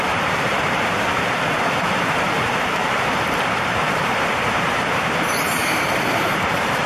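Steady rushing of a river running over a gravel bed, an even wash of noise that does not rise or fall.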